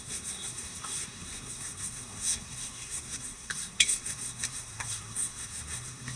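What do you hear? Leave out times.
Wooden rolling pin rolling out paratha dough on a floured work surface: repeated rolling and rubbing strokes, with a few light knocks.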